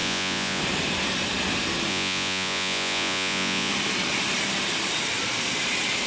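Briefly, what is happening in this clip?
Steady hissing machinery noise of a steel fabrication workshop.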